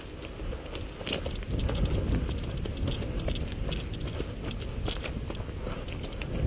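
Footsteps crunching on loose gravel, many short crackling clicks, over a low rumble of wind on the microphone that grows louder about one and a half seconds in.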